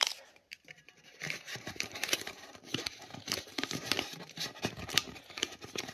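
A banknote rustling and crinkling as it is handled and pushed into a metal savings tin, with small clicks and taps from the tin.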